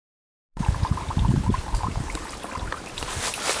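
Silence for under a second, then a small woodland spring trickling out of a rock bank, with a few low bumps of the camera being handled.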